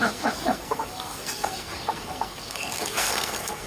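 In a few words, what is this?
poultry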